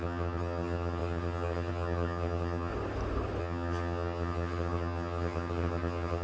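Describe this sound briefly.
Steady low mechanical hum with a constant hiss over it, unchanging throughout.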